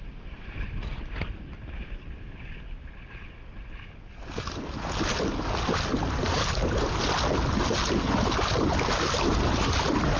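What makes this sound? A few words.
footsteps in water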